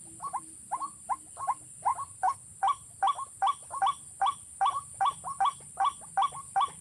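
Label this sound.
rail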